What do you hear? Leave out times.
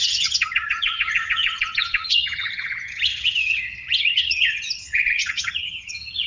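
Several songbirds singing and chirping together, with high-pitched overlapping phrases and trills.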